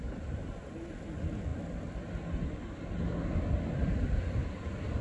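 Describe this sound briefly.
Twin-engine jet airliner on final approach with its landing gear down, heard from the ground as a steady low rumble of jet engine noise.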